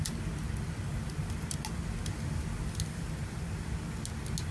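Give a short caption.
Scattered sharp ticks and crackles.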